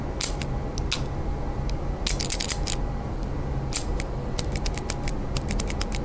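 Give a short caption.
Push-button click of an Ohto multi-pen pressed over and over, a muted, mushy click. The clicks come singly at an uneven pace.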